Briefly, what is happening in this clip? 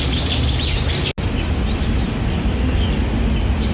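Small birds chirping over a low, steady outdoor rumble.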